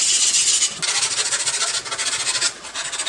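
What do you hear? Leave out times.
Hand wet-sanding a CA-glue-coated 3D-printed PLA pattern with 600-grit sandpaper.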